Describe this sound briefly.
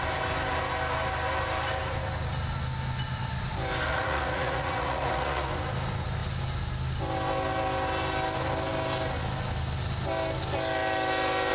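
Horn of a Norfolk Southern GE ES44AC diesel locomotive sounding a series of long blasts.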